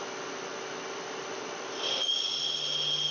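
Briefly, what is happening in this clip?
Hwacheon Hi-TECH 230AL CNC lathe cutting a titanium bolt. A steady machine hum runs under short, pitched whines of the tool in the metal during drilling and chamfering.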